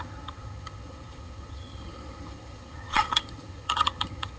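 Sharp metal clicks of hand tools on a vacuum cleaner motor as side cutters and a wrench grip the fan and its shaft nut: one loud click about three seconds in, then a quick cluster of lighter clicks, with faint handling noise between.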